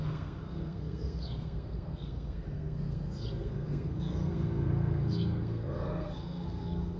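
Short, high bird chirps about once a second over a steady low rumble.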